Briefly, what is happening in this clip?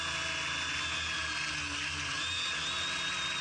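Quadcopter's electric motors and propellers whining steadily, heard from the camera on board.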